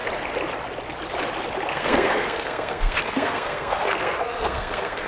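Small waves lapping on a rocky shoreline, with a short knock about two and a half seconds in from handling a spinning rod and reel.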